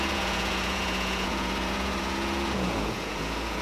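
Toyota 22RE 2.4-litre four-cylinder engine idling with a bouncing, surging idle: the engine speed dips briefly near three seconds in and then picks back up. The owner takes this for a faulty idle air control valve.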